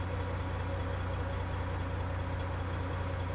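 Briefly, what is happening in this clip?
Semi-truck diesel engine idling: a steady low drone that holds level throughout.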